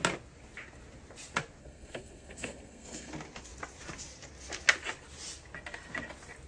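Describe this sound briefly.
Scattered plastic clicks and knocks as the clear dust container and its parts are fitted back into an Anway Clear Trak upright vacuum and the machine is handled.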